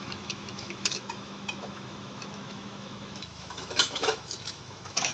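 Steel ladle and wire-mesh strainer clinking against a large stainless steel pot: a few scattered clinks, then a cluster of louder ones about three and a half seconds in and again near the end. A low steady hum stops about three seconds in.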